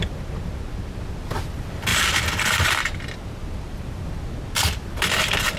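Small metal brads and eyelets clinking and rattling in a clear plastic compartment box as fingers sift through them, in two short stretches about one and a half and five seconds in, with a single sharp click just before the second.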